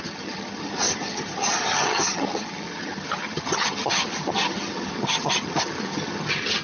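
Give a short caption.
Pencil scratching across paper in a run of irregular strokes, some short and some drawn out, broken by brief pauses and abrupt stops.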